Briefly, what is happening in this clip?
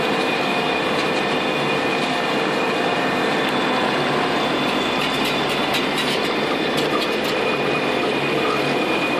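Carrot harvester running while lifting carrots: a steady mechanical clatter of its lifting belts and sieving conveyor over the running engine, with a steady high whine on top.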